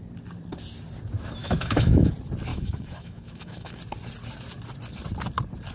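A loud rattling thump about two seconds in, then a patter of quick steps and a dog's paws on asphalt as the dog runs about.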